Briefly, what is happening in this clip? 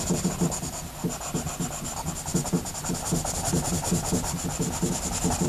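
Pencil scratching on paper in quick repeated shading strokes.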